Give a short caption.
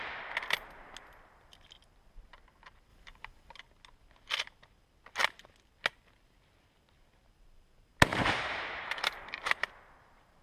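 K98k Mauser bolt-action rifle firing 8mm Mauser military surplus rounds.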